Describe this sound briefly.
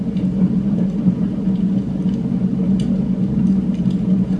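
Steady low hum of background ambience dubbed over the footage. Faint scattered ticks and rubbing come from gloved hands handling a metal ballpoint pen.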